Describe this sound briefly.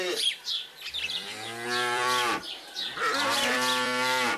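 Cows mooing over and over.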